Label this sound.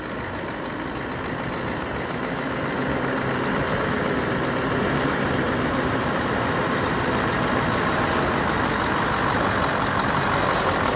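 truck engine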